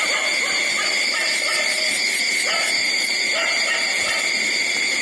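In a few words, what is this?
puppy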